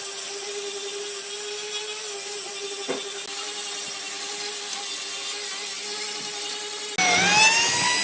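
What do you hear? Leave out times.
Angle grinder with a sanding disc running at a steady whine against a wooden tabletop edge.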